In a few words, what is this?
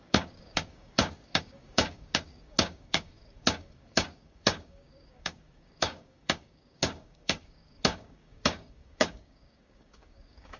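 hand tool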